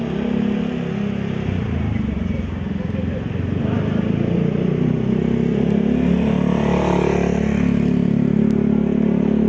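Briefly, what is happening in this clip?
A motorcycle engine running steadily over people talking.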